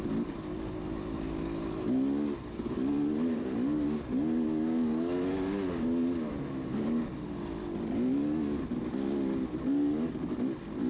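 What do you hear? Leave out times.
Dual-sport motorcycle engine running under constantly changing throttle.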